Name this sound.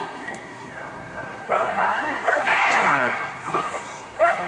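dog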